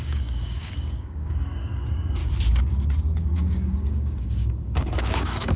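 Trading cards being handled and shuffled by hand over a low rumble, with a faint slowly rising hum in the middle. About four and a half seconds in, louder scratchy rustling and clicking as the cards are set down and the packaging is handled.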